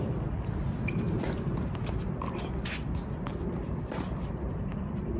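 Tennis rally: sharp pops of a tennis ball struck by rackets, two loud ones about two and a half seconds apart with fainter hits and bounces between, over a steady outdoor background hiss.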